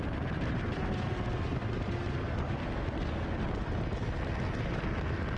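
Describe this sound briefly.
Heavy wind rush on the microphone of a racing motorcycle at speed, with the 2020 Kawasaki Ninja 400's parallel-twin engine underneath, its note falling and rising through the gears.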